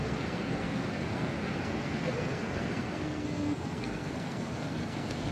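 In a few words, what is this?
street ambience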